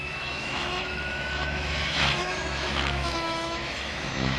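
Turbine sound module of a scale Lama RC helicopter, giving a jet-turbine whine that slowly rises in pitch over a low rumble, with two whooshing bursts about two and three seconds in.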